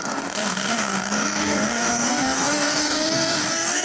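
Small nitro engine of an HPI Savage X 4.6 RC monster truck, revving and accelerating away, a high buzzing whine that steps up in level about half a second in, its pitch rising and wavering with the throttle.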